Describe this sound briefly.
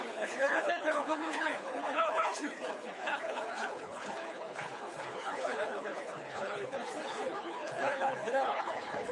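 A crowd of people talking over one another: loud, steady outdoor chatter of many voices with no single speaker standing out.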